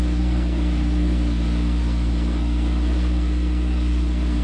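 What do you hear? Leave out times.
Honda S2000 four-cylinder engine idling steadily after a cold start, heard at the tailpipes through an Amuse R1 Titan exhaust, TODA manifold and decat pipe.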